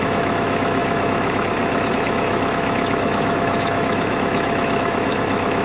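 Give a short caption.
Kubota L3940 tractor's diesel engine running at a steady, unchanging speed.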